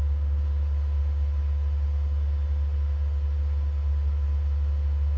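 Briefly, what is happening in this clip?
A steady low electrical hum with faint, higher steady tones above it, unchanging throughout, with no speech.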